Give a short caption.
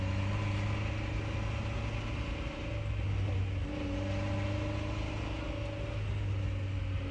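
Engine of an off-road vehicle heard from inside its cabin while driving on a dirt track, with steady tyre and road noise.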